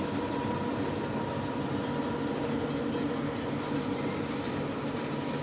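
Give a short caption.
Freight train of empty covered grain hoppers rolling through a grade crossing, wheels clicking over the rail joints.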